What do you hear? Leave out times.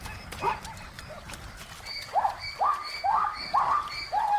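Plains zebras calling: two short barks.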